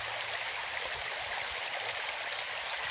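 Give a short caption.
River water running steadily: an even, unbroken rush of flowing water.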